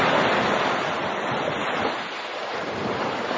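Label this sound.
surf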